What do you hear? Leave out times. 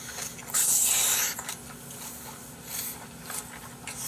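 Close-up chewing of a big mouthful of bossam wrap (pork and salted napa cabbage), mouth closed, with small clicks and three short hissing rushes of breath. A steady low hum runs underneath.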